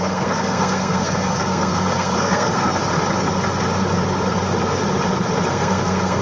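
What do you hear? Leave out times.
Kubota DC-60 rice combine harvester's diesel engine running steadily under load while the machine cuts and threshes rice.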